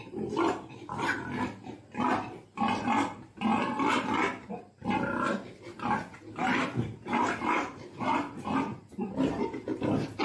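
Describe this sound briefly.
Pigs grunting during mating.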